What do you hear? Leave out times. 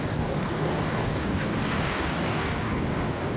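Steady wind rush on the microphone of a moving motorcycle, under a low engine hum that slowly rises and falls in pitch, with surrounding road traffic.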